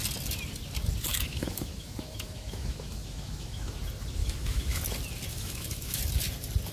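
Wind rumbling on the microphone, with scattered light rustling of leafy twigs and branches as a young macaque climbs through them.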